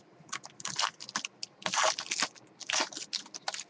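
Foil wrapper of a Panini Prizm trading-card pack being torn open and crinkled by hand: a string of short crackling rustles.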